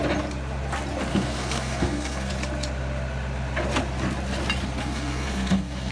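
JCB 130 W wheeled excavator's diesel engine running steadily, with scattered knocks and clatters of broken brick as the bucket works through the rubble pile. A sharp knock near the end is the loudest.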